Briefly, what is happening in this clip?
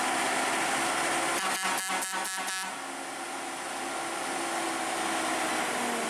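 Volvo FM tractor unit's diesel engine labouring up a steep winding climb under a heavy crane load.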